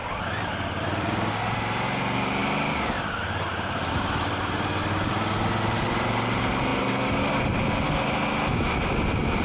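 Honda Africa Twin CRF1000L's parallel-twin engine running at low revs in slow traffic, its pitch rising gently over several seconds as the bike pulls away. Wind rumble on the microphone picks up near the end.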